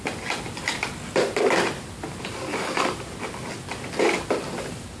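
Small plastic toy pieces and containers being picked up and set down on a plastic tray: a handful of separate light clicks and knocks, the loudest about one and a half seconds in.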